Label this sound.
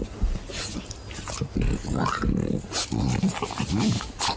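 dog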